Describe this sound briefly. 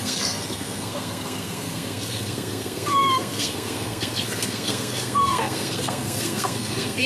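A small engine running steadily at idle, a low even hum.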